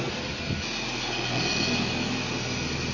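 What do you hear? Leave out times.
Electric orbital polisher running with a foam pad over car paint, spreading wax: a steady motor whine with a high tone over the whirr of the pad.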